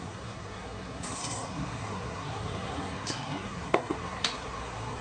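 A few light clicks and knocks of a utensil against a plastic blender jar as cream is added, the two sharpest about four seconds in and half a second apart, over a steady low hum.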